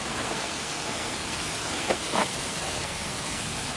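Steady, even rushing of a waterfall heard from a distance, with a faint short sound about halfway through.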